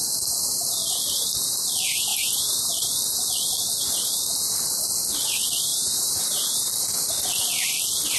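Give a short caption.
Waterfall water rushing over rocks, heard as an even, steady hiss that sits mostly in the high range.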